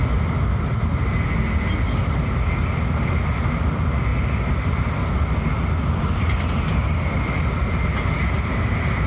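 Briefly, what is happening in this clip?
Shinkansen Nozomi at speed, heard from inside the carriage: a steady low rumble of wheels on track with a constant hiss of air and running noise.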